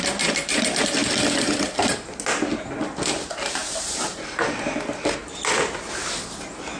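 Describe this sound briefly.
Industrial straight-stitch sewing machine stitching fast.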